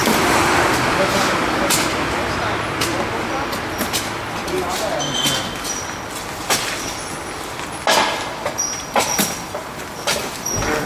berlin, bürknerstraße: in front of radio aporee - begrünungsaktion / planting action
19.04.2009 13:00 sonntag mittag, baumscheibenbepflanzung / suday noon, planting action around tree